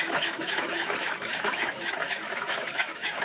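Metal wire whisk beating eggs, sugar and ice water in a plastic basin: quick, even strokes of sloshing and splashing liquid, about five a second.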